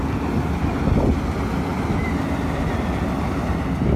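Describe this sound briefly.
Diesel engines of a New Holland 3630 tractor and a combine harvester running steadily side by side at close range: an even, unbroken engine rumble.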